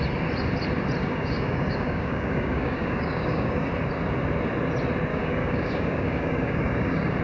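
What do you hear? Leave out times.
A steady low machine hum, unchanging throughout, with short high chirps scattered through it.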